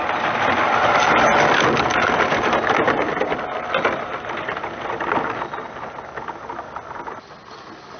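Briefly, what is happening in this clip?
Tamiya CC-01 radio-controlled 4WD car's electric motor and gearbox whining as it drives over leaf litter and gravel. It grows louder as the car approaches.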